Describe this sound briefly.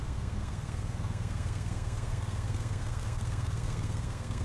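Road traffic on a city street: vehicle engines running close by, a steady low drone.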